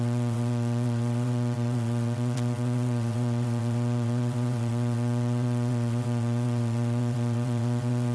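Steady electrical mains hum on the audio feed, with one faint tick about two and a half seconds in.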